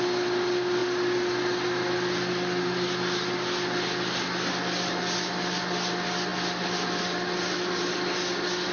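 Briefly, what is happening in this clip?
Sanding across a CNC-carved, wave-sculpted MDF panel.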